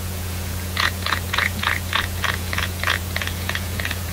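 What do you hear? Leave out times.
Pink silicone grooming brush making short scratchy rubbing strokes, in a quick run of four.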